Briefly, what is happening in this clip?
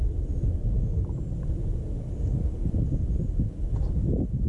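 Wind buffeting the camera microphone.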